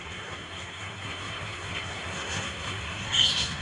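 Steady background room noise with one short, high-pitched squeak about three and a half seconds in.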